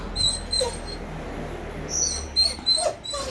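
Small long-haired dog whimpering at a closed door in a series of short, high whines, excited and waiting for its owner to come home.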